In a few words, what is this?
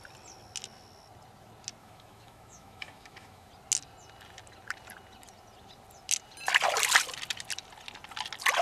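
water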